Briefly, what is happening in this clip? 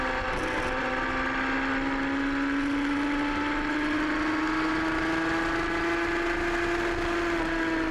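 2003 Yamaha R1's inline-four engine under way on a race track, with steady wind rush.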